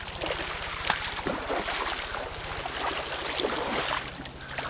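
Feet wading through shallow water in irregular splashing steps, over a steady low rumble of wind on the microphone.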